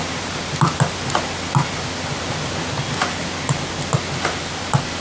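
Surface Pen's nib tapping and clicking on a Surface 3 tablet's glass screen during handwriting: about ten faint, sharp clicks at uneven intervals as the pen touches down between letters and words.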